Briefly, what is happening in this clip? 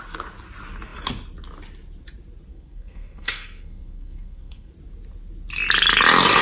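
Blue liquid slime squeezed out of a balloon into a bowl of slime.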